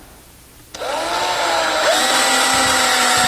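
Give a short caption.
Cordless drill with a long driver bit driving a pocket-hole screw into a 2x2 wood frame joint.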